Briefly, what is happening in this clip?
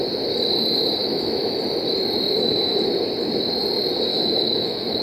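Evening insect chorus: one continuous high-pitched trill that swells and fades a little, over a steady low background noise.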